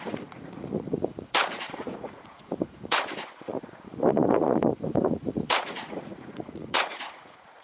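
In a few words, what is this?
pistol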